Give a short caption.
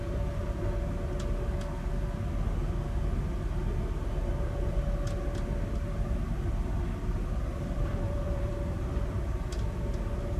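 Passenger train running at speed, heard from inside the carriage: a steady low rumble of wheels on rails with a humming tone that fades in and out, and a few faint ticks.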